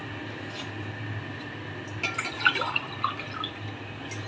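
Water dripping and light clinks in an aluminium pressure cooker with mutton pieces, between cupfuls of water being poured in: a few scattered drips and clicks over a low steady hum.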